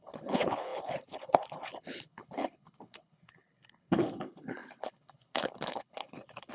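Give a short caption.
Hands crinkling plastic wrapping and scraping cardboard boxes: irregular bursts of rustle and crackle with sharp clicks, in four or five clumps with short pauses between.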